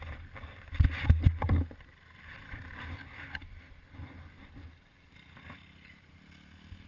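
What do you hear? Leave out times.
Motocross bike engine revving.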